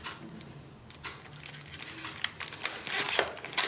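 Plastic shrink-wrap being torn and peeled off a CD case, crinkling and crackling irregularly, sparse at first and busier from about a second in.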